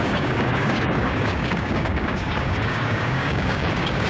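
Steady, dense rumble of a large convoy of cars driving across dirt ground.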